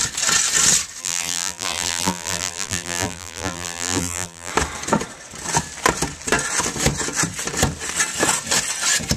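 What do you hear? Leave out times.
Old asphalt shingles being torn off a roof with a roofing shovel: the blade scraping and prying under the shingles, with a busy run of irregular knocks, scrapes and clinks of nails and loose shingles.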